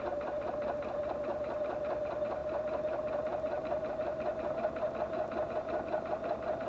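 Husqvarna Viking Platinum 770 sewing machine stitching through a denim hem at steady speed: a motor hum with rapid, even needle strokes. It stops abruptly near the end.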